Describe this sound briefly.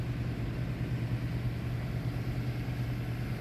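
The Najad 360 sailboat's inboard diesel engine running steadily as the boat motors under way, a constant low drone.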